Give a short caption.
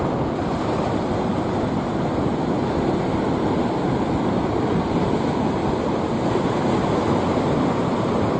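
Surf washing steadily onto a beach, with wind buffeting the microphone.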